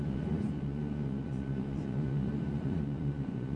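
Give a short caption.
Steady cabin noise of a Boeing 737-600 heard from a window seat beside its CFM56 turbofan engine: a loud, low rush of engine and airflow with several steady whining tones above it.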